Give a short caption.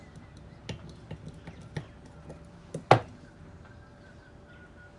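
Small metal clicks and taps as a screwdriver and loose parts work against the body of a Solex 34 PICT-3 carburettor.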